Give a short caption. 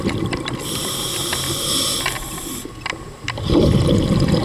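Scuba diver breathing through a regulator, heard underwater.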